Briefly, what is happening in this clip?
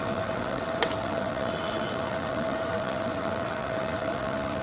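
Steady background hum with one constant mid-pitched tone running through it, and a few faint short clicks.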